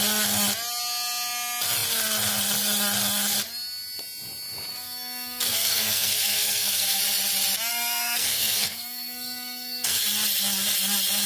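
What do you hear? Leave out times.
Mini rotary grinder with a pink grinding stone grinding rust off the steel of a pair of pliers, its motor whining steadily. Several times the sound switches between a clear whine and a louder, harsher rasp as the stone bears on the metal, and the pitch sags a little under load.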